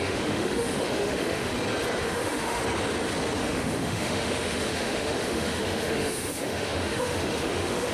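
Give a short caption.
Steel wheels of a long train of coal hopper cars rolling past on the rails: a steady, loud rolling noise.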